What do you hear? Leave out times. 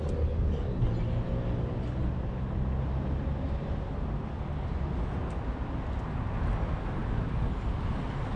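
Steady traffic noise of a busy city road, with vehicles running and passing and a continuous low hum.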